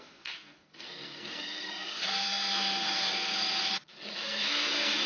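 Cordless drill with a small bit pre-drilling pilot holes in a painted wooden bed frame: the motor whines for about three seconds and speeds up partway through, stops for a moment, then runs again for the second hole.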